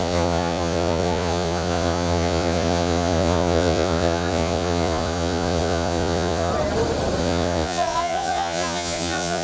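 A steady low engine drone under a dense din of voices and noise. The drone stops suddenly near the end, leaving the voices clearer.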